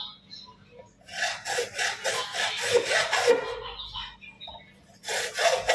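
Hand tool scraping back and forth on PVC pipe, rasping strokes about three a second. The strokes stop for a moment and start again near the end.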